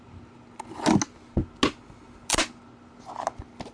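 Sharp knocks and snaps of a trading-card hobby box being handled and opened, four quick hits in the second and third seconds, the first the loudest.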